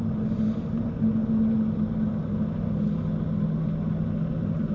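A motor vehicle's engine running steadily, a low hum with a rumble underneath.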